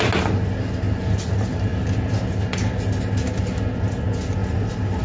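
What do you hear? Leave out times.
Foil-wrapped chocolates and plastic storage bins being handled.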